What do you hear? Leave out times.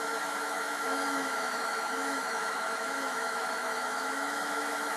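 A few scattered clicks and knocks.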